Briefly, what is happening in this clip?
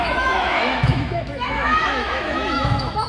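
Volleyball rally in a gym: the ball being struck and smacking the court.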